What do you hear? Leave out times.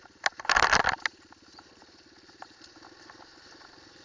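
Single-cylinder enduro motorcycle running low and steady while riding a rocky trail, broken by bursts of sharp knocking and rattling as it goes over rocks.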